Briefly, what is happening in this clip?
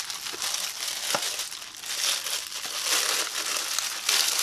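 Clear plastic bag crinkling and rustling as a steam iron wrapped in it is lifted out and unwrapped.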